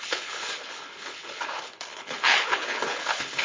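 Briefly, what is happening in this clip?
A long green latex modelling balloon rubbing and crinkling against the hands as it is twisted into small leaf loops.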